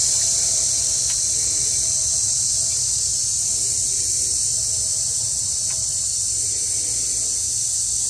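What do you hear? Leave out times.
Steady high-pitched insect chorus.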